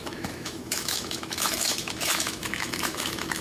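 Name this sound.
card pack wrapper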